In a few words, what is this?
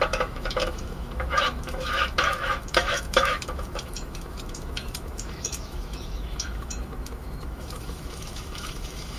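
frying sausage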